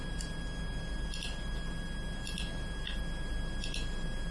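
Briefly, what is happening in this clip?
A few faint clicks of a computer mouse and keyboard.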